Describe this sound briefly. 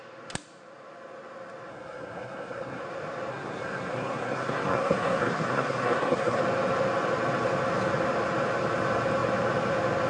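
Turret milling machine spindle running a chamfering bit in its drill chuck: a steady hum with several tones.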